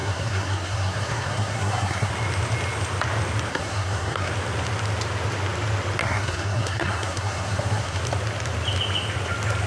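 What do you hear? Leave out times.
Steel cleaver knocking on a wooden chopping board as it cuts the fins off a fish: about six sharp, irregular chops over a steady background hiss.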